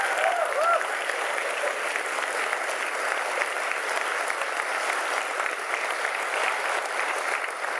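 Audience applauding, steady clapping for about nine seconds that dies away near the end.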